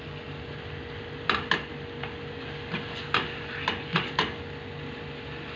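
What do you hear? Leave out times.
Wooden spoon stirring seasoned chicken in a stainless steel pot, with frequent scrapes and knocks against the pot over a steady frying sizzle and a low steady hum.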